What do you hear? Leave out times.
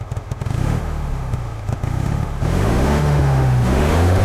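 Motorcycle engine idling with an uneven beat.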